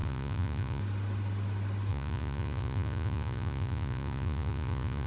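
Steady low hum with faint hiss: the background tone of a workshop, unchanging throughout.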